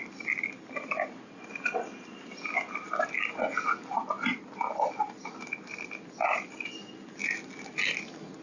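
Small cardboard box from a phone's packaging handled and opened by hand: scattered soft rustles, scrapes and light taps of the card flaps.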